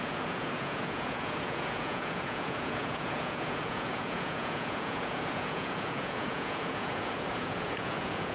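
River water rushing over rocks, a steady wash of noise. Near the end it gets a little louder and there are two sharp clicks.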